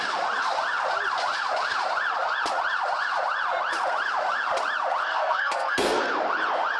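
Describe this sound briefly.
Emergency-vehicle siren sounding without a break in a fast yelp, with slower wailing glides rising and falling over it. A few sharp cracks cut through.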